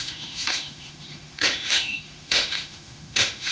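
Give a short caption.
A large cleaver chops into a green coconut.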